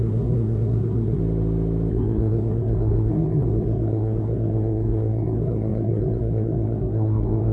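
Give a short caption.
A sports car's engine idling steadily, heard close to its quad exhaust tips: an even, unchanging hum.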